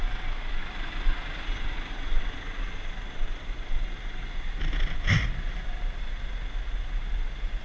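Tractor engine running steadily beside a raised tipping trailer, with low wind rumble on the microphone. One short, louder knock comes about five seconds in.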